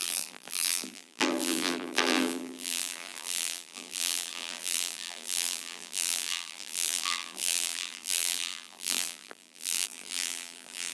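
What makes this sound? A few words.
plaster scraping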